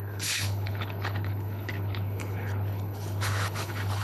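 Handling and rustling noise: a short, sharp hiss about half a second in, then faint clicks and rustles, over a steady low hum.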